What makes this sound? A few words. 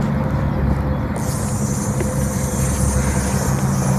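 ambient noise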